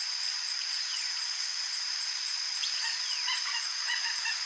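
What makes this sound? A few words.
guan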